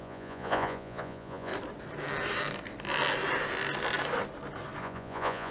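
Clear protective overspray film being peeled off a painted polycarbonate RC truck body, crackling and rustling in several short pulls.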